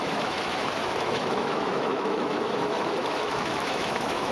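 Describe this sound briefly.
Bamboo train (norry) under way: its small 6-horsepower gasoline engine running steadily, belt-driving the rear axle, with the wheels running along the rails.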